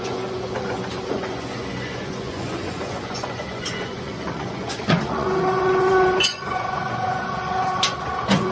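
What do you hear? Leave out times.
Factory machinery running: a steady pitched hum that fades out and comes back stronger later on, over a noisy background, with several sharp knocks.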